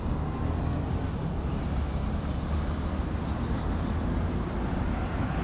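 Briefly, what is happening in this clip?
City street traffic: a steady rumble of passing cars and buses.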